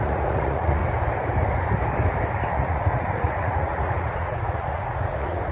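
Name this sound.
insect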